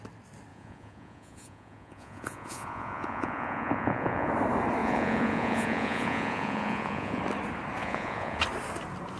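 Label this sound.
vehicle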